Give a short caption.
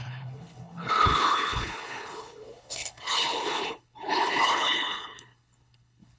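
A man breathing heavily into his cupped hands: a series of about five loud, breathy huffs and gasps.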